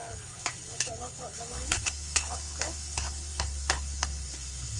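Spatula scraping and knocking against a wok as chicken pieces are stirred while frying, about a dozen sharp clicks over a faint sizzle. A low rumble runs under the middle of it.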